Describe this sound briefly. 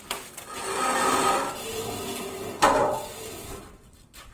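A steel stand scraping and rubbing on a concrete roof slab as it is dragged and set against a pillar, in irregular stretches.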